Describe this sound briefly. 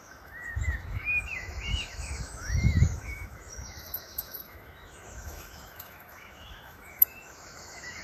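Small songbirds chirping and singing on and off.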